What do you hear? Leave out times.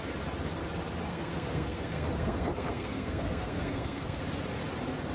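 Miniature railway locomotive running along the track, a steady loud running noise heard from the cab.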